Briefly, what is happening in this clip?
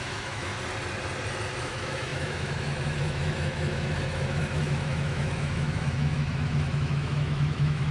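ProCharger-supercharged V8 engine idling steadily.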